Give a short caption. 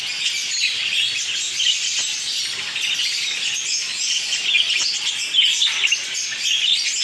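A cage of lovebirds, lutino peach-faced and green Fischer's, chattering together in continuous shrill twittering.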